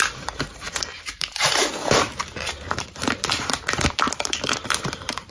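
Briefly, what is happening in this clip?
Clear plastic wrapping being peeled and pulled off a beef joint's plastic tray by hand, crinkling and crackling irregularly, with a few sharp, louder snaps of the film.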